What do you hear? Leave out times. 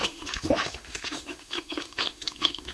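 Close-miked wet chewing of saucy black bean instant noodles.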